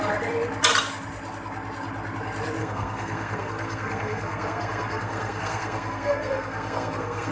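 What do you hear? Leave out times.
Panasonic split air conditioner outdoor unit running: a steady compressor hum with the whoosh of the condenser fan.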